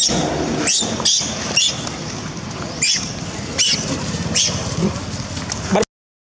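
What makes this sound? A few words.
monkey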